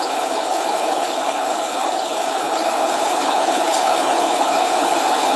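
Steady machinery noise in a dairy barn at milking time: an even, unbroken whoosh that slowly grows a little louder.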